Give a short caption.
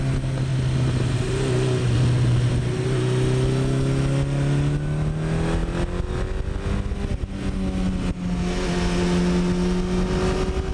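1982 Suzuki GS1100E air-cooled inline-four running under way, heard from the handlebars with wind noise. Its note sinks slowly.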